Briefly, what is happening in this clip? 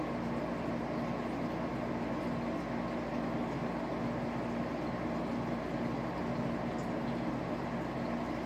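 Steady hum of running aquarium equipment, an even whirring noise with a low droning tone.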